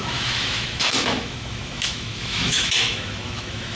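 Handling noise from a coiled TIG torch cable being unwrapped and freed from its ties: rustling with a few sharp clicks and snaps, the last two close together near the end.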